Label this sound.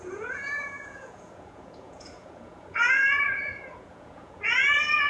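cat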